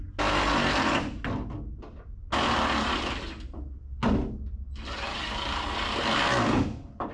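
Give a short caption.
Power drill/driver running a screw down in about four short bursts, one of them swelling louder as it goes, fastening the bumper filler panel at the front of the truck.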